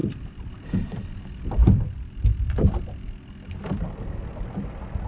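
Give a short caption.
Water lapping and slapping against a small boat's hull.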